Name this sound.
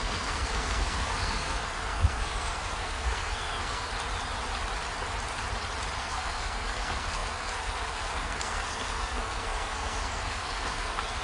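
ambient noise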